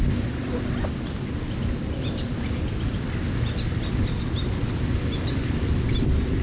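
Wind rumbling on the microphone by a pond, with faint short bird chirps scattered through the middle.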